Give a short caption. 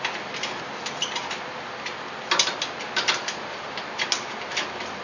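Irregular metal clicks and clinks of a hand wrench or ratchet tightening 10 mm bolts on a steel generator frame.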